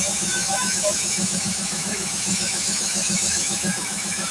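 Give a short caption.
Compressed-air paint spray gun hissing steadily as it sprays paint onto a car's body panel, over a low hum.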